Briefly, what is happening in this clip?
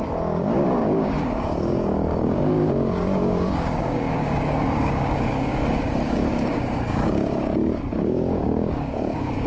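2024 Yamaha WR450F's single-cylinder four-stroke engine under way while the bike is ridden, its revs rising and falling again and again as the throttle is worked.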